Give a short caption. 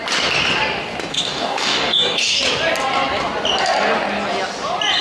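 Badminton rallies in a reverberant gym: sharp cracks of rackets hitting the shuttlecock and squeaks and thuds of court shoes, with players' shouts and calls.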